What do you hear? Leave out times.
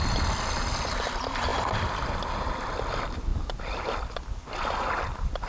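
Small electric motor of a toy RC amphibious tank-boat running faintly as its paddle tracks churn through a muddy puddle, with water splashing.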